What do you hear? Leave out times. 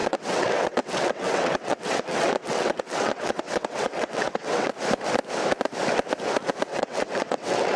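Aerial firework batteries firing in a continuous barrage.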